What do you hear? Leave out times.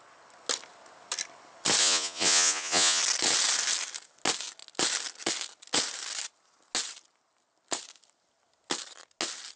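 A laptop burning after being shorted across a 48 V bank of four lead-acid batteries in series, spitting sparks with sharp cracks and pops at irregular intervals.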